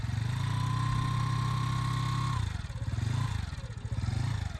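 Motorcycle engine revving hard under load as it strains on a tow rope to pull a car stuck in mud. The revs hold steady with a thin whine over them for about two seconds, then drop and come in short surges.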